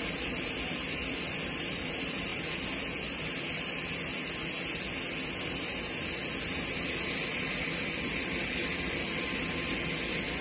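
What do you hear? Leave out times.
Loud, steady turbine noise with a constant high whine from a C-130H Hercules running on the ground.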